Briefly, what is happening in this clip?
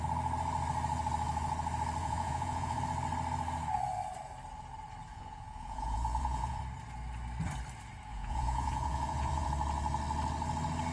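Heavy diesel engine of a motor grader running steadily under load.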